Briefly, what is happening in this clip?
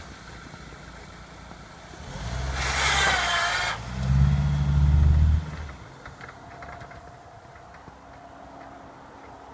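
2000 Dodge Neon's four-cylinder engine pushing a plow blade through wet, heavy snow.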